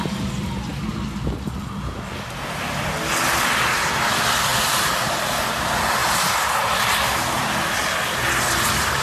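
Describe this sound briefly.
Four-door GMC pickup doing donuts.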